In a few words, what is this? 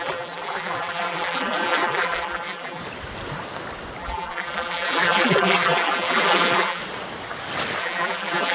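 sea waves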